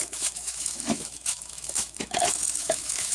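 Iridescent plastic gift wrap crinkling and rustling as a present is unwrapped, in irregular crackles that get busier in the second half.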